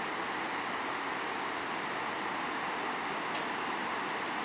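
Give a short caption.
Waterfall and the rushing river below it: a loud, steady, unbroken rush of falling water.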